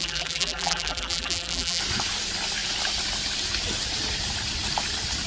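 Shallow creek water trickling steadily over flat rock ledges, with a low steady rumble underneath.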